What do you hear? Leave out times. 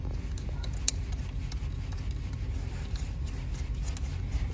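A screwdriver turns a worm-gear hose clamp on a small coolant hose, giving scattered light metallic clicks and scraping. A steady low hum runs underneath.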